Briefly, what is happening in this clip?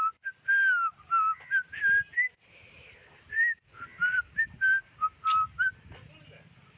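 A person whistling a tune close by: a quick string of short whistled notes, some held and some sliding up or down.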